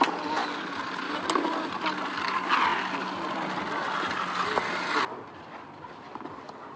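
Steady outdoor background noise with a few faint voices and scattered short knocks. It cuts off abruptly about five seconds in, leaving quieter ambience.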